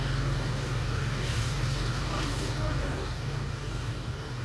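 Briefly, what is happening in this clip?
A low steady hum with faint, indistinct voices over it.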